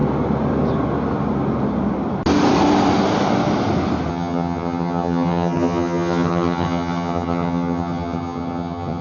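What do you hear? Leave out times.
Street traffic ambience: a steady hum of road noise.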